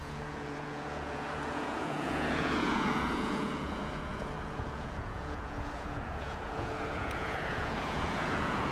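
Two road vehicles passing one after the other, each swelling up and fading away, the first loudest about two and a half seconds in and the second near the end.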